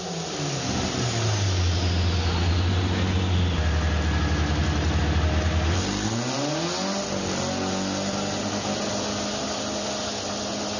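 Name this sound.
car engine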